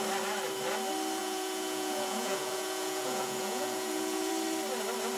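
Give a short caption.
Hobby CNC router engraving cardboard: the rotary-tool spindle runs at a steady high whine while the bit cuts. The machine's stepper motors sing in pitches that swoop up and down over and over as the gantry traces the letters, with short held notes on the straight moves.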